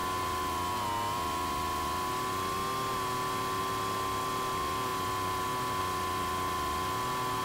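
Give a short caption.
FPV racing quadcopter's electric motors and propellers whining, heard through the onboard camera over a steady hiss.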